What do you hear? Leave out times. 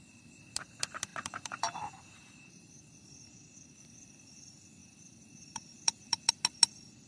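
Crickets trilling steadily.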